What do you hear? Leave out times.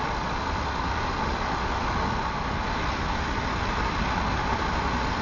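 Steady road noise inside a moving car's cabin: tyres running on asphalt with the engine underneath, even and unbroken at cruising speed.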